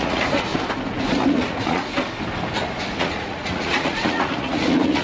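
Automatic multi-sided pad printing machine for screwdriver handles running: a continuous mechanical clatter of repeated clicks and knocks.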